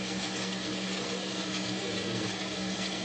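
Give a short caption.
Metal lathe running steadily with a hum from its motor and spindle, as a hand file is worked against a small rod spinning in the chuck.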